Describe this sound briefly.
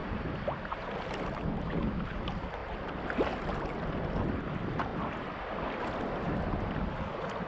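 Water splashing and lapping around a sea kayak under way, with wind buffeting the microphone. A steady hiss throughout, with scattered sharp ticks of water or paddle.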